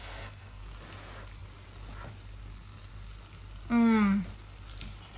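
A woman chewing a bite of chicken gives a short, closed-mouth appreciative "mmm" about three and a half seconds in, falling in pitch. Under it is a steady faint hiss.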